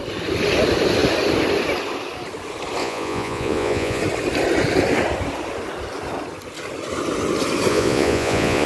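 Gentle surf washing on a sandy shore, mixed with wind buffeting the microphone. The sound swells and fades about every three seconds.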